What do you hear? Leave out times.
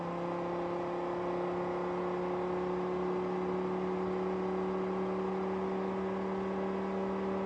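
In-car sound of an SRT Viper GTS-R race car's V10 engine at racing speed.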